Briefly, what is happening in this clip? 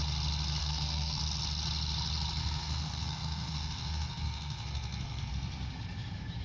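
Small diesel switcher locomotive running as it slowly moves a string of covered hopper cars.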